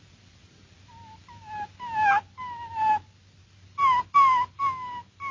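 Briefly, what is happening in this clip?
A dog whimpering.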